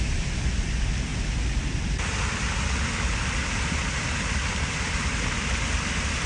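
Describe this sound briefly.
Water of a stream and a wide, low waterfall spilling over a rock ledge, a steady rushing hiss.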